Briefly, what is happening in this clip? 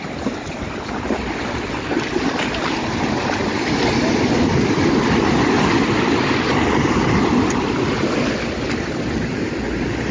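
Ocean surf breaking on a sandy beach.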